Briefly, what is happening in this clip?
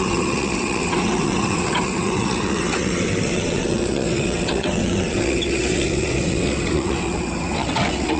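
JCB 3DX backhoe loader's diesel engine running steadily under hydraulic load as the backhoe digs and swings soil.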